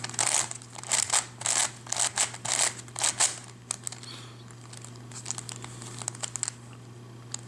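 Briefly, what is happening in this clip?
WitEden 3x3 Mixup Plus plastic puzzle cube being turned by hand.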